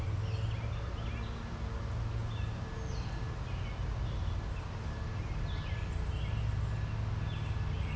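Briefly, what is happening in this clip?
Songbirds chirping in many short calls over a steady low rumble.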